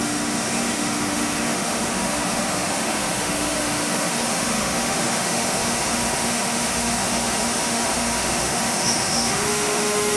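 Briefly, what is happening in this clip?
CMS five-axis CNC router's spindle running and cutting a part, a steady, even whir with a low hum underneath.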